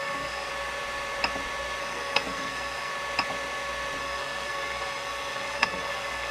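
Creality Ender 5 Pro 3D printer idling with its fans running, a steady whir and hum with a faint high whine. Four short, sharp clicks come through it at uneven spacing, the printer's control knob being clicked through its menus.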